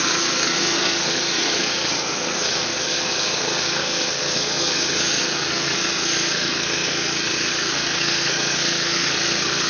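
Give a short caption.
Pressure washer running steadily: a constant motor-and-pump drone under the loud hiss of the high-pressure water jet spraying down a dirt bike.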